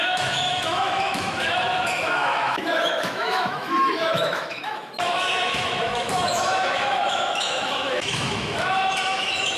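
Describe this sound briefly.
Basketball game sound in a gym: crowd voices and a ball bouncing on the hardwood court, ringing in a large hall.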